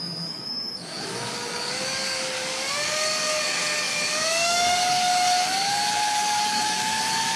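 Cordless drill running, boring a small pilot hole through the thin metal casing of a crankshaft oil seal. The motor whine starts suddenly and climbs steadily in pitch.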